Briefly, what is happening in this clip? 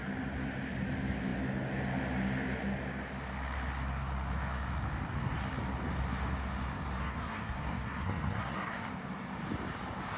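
Airliner engines running loud and continuous.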